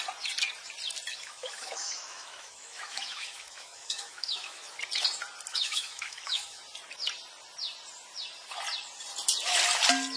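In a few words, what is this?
rooster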